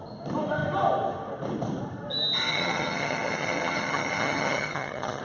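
Basketball gym buzzer sounding one steady, loud tone for about two and a half seconds, starting a little before halfway in and cutting off sharply. Before it, spectators call out and a basketball bounces on the court.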